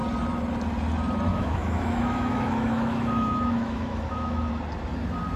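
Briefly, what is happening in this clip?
A fire engine backing up.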